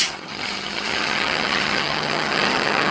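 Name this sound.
butane torch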